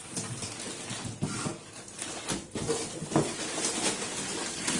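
Rustling and crinkling of parcel wrapping and a cardboard box being handled and pulled open, with a few sharp knocks and taps among it.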